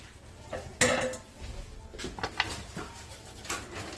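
Kitchen cookware clatter at the stove: a louder clatter about a second in, then several light knocks and clinks of a utensil against a pot.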